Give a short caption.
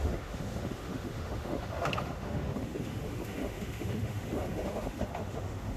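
Heavy diesel earthmoving machinery running steadily.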